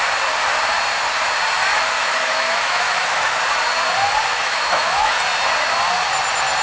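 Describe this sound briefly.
Steady outdoor background hiss, even and unchanging.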